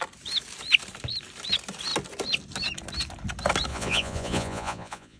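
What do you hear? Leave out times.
Guinea keets peeping in short, high chirps.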